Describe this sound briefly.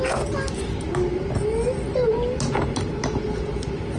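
Plastic Play-Doh ice cream maker toy being worked as modelling dough is pressed down through its extruder.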